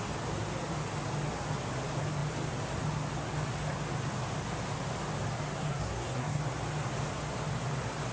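Steady rushing of water in a beaver's aquarium exhibit, with a low hum beneath it.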